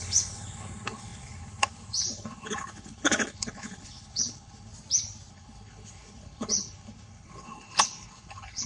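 Infant macaque giving short, high-pitched squeaks, repeated every second or two, over rustling in dry leaves, with a sharp snap about eight seconds in.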